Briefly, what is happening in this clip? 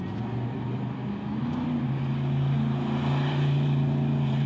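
The Raminator monster truck's engine running hard as it drives over a row of cars.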